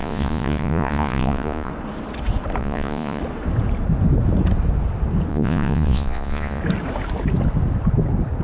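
Kayak being paddled: the paddle dips and splashes in the water, with scattered knocks against the hull. The sharpest knock comes about five seconds in.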